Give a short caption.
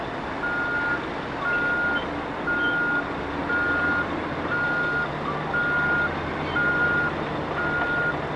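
Diesel engine of a large Kawasaki wheel loader running, its pitch rising and falling as it manoeuvres on dirt. Backup alarms beep over it.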